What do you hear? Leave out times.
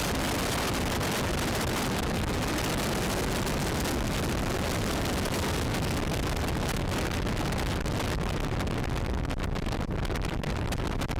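Sport motorcycle at speed.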